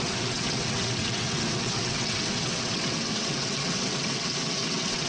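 Flour-coated chicken pieces deep-frying in a pan of hot oil: a steady, even sizzle, with one light click near the end.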